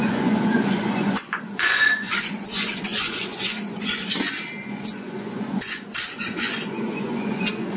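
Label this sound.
spatula in pan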